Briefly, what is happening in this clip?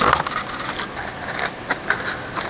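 Camera handling noise.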